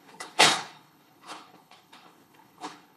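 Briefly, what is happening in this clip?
Metal clacks and knocks as a steel drill-bit index case is folded shut and handled on a wooden workbench.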